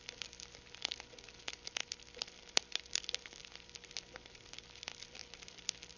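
Wood campfire crackling faintly, with irregular sharp pops and snaps.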